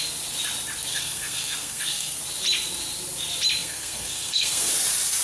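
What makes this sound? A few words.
grill sizzle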